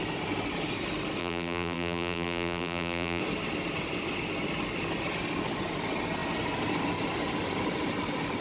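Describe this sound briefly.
Bell 206 helicopter's turbine engine and rotor running steadily in flight, heard from inside the cabin.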